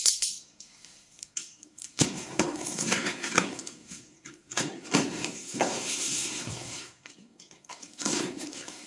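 Packing tape on a cardboard box being cut open: irregular scraping and rustling strokes of the blade and tape across the cardboard, with a few sharp clicks at the start.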